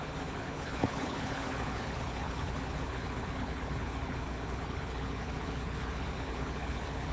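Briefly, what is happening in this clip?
An MAN TGA 26.480 tractor unit's six-cylinder diesel engine idling steadily.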